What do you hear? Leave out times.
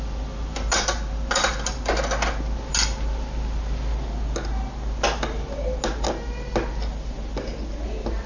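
Scattered small clicks and taps of fingers handling a laptop's internals: the battery and speaker cable connectors being pressed onto the board.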